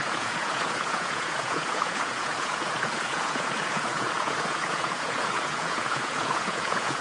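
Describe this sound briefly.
Small forest stream flowing: a steady, even rush of water.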